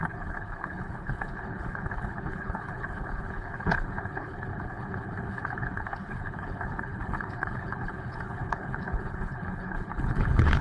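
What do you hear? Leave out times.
Wind and road rumble on a bicycle-mounted camera riding over wet pavement, played back at double speed.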